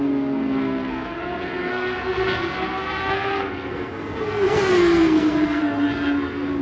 Scratchers Ln, West Kingsdown, Longfield, UK - BSB 2005 ... Superbikes ... FP2 ...
BSB ... Superbikes ... FP2 ... one point stereo mic to minidisk ...
26 March, 15:00